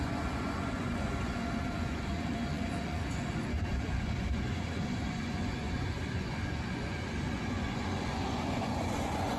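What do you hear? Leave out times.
A train running on the line: a steady rumble of wheels on rails.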